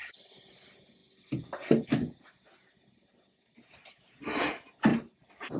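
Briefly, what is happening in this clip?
Irregular knocks and thumps of a wooden chair being handled: the upholstered drop-in seat pushed down into its frame and pressed in place, with hands brushing over the fabric.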